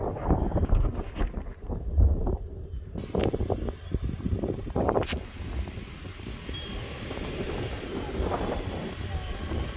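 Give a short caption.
Wind buffeting the microphone over the low, slow running of a Ford Ranger Tremor pickup's 2.3-litre EcoBoost four-cylinder as it crawls through a rutted sandy dip towing an off-road trailer.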